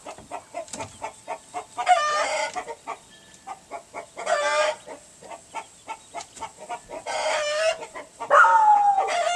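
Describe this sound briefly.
Chickens clucking in a rapid run of short notes.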